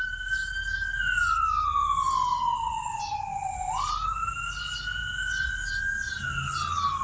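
Emergency vehicle siren in a slow wail: each cycle rises quickly, holds briefly and then falls slowly, repeating about every five seconds, over a low rumble.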